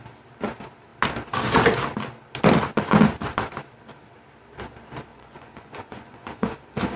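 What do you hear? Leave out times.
Irregular rustling, scraping and sharp clicks of hands handling wires and pushing small plug connectors together on a cardboard surface.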